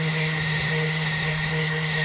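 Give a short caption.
Small DC motor spinning steadily, run directly off a bank of supercapacitors, with a steady whine.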